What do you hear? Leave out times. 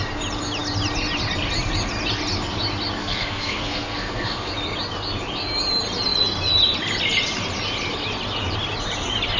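Small birds chirping and singing over a steady low background rumble.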